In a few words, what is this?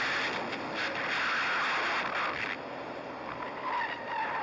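ATV engine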